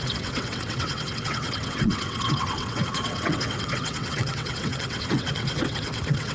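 Fixed-spool sea-fishing reel being wound in, a faint, fast, even whirring with a few soft knocks. It is retrieving a light rig with no fish on.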